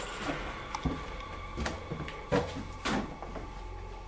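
Scattered scuffs and knocks of people moving about a small room, a few brief irregular bumps over a faint low hum.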